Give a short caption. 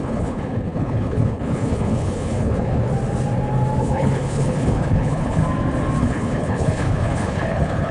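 Tatra T3M tram riding, heard from inside the passenger saloon.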